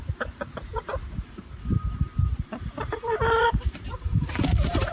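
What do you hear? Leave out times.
Hens clucking and calling in a nest box.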